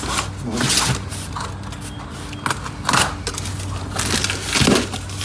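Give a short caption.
Packing tape on a cardboard shipping box being slit with a plastic tool and the box flaps pulled open: tape tearing and cardboard scraping and rustling, with irregular sharp clicks and knocks.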